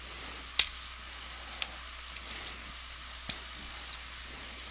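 A handful of small clicks and taps from a USB cable being plugged into the bottom port of an IsatPhone Pro satellite phone and the phone being handled, the loudest a little under a second in, over a steady hiss.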